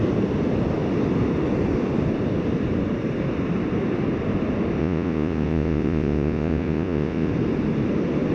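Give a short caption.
Steady wind rumble on the microphone, mixed with surf washing up the beach.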